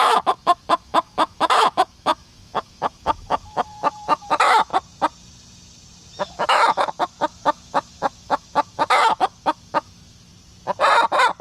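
Hen cackling in agitation: a quick run of sharp clucks, about four a second, broken about every two seconds by a loud drawn-out squawk. The keeper takes the upset to be over her nesting box, which two other hens have taken.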